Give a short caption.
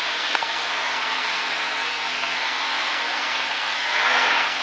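Cessna single-engine piston aircraft's engine and propeller droning steadily at cruise power, heard inside the cabin with a constant rush of airflow.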